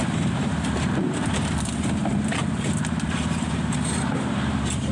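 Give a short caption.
A small engine running steadily, with scattered knocks and clanks of steel concrete buckets being handled and set down on the rebar.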